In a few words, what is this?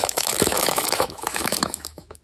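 snack wrapper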